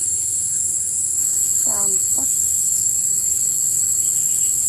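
Steady high-pitched chorus of insects such as crickets, shrilling without a break. Two brief faint calls rise above it, one about two seconds in and one near the end.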